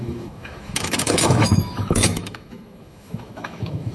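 Bowls and spoons clattering at a food serving hatch in a quick run of knocks and clinks for most of a second, then one sharp loud knock.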